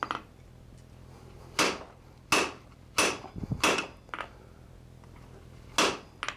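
Hand hammer striking a red-hot steel hammer-head blank on an anvil while its peen is shaped symmetrical. About six full blows come at an uneven pace, each with a short metallic ring, and lighter knocks fall between them and near the end.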